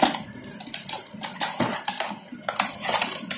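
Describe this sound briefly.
Plastic packaging and cardboard rustling and crinkling as a parcel is unwrapped by hand.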